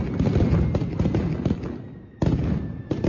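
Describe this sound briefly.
Mascletà firecrackers strung on a line explode in a dense, rapid barrage of bangs.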